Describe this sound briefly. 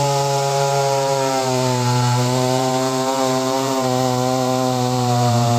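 A few faint clicks and knocks.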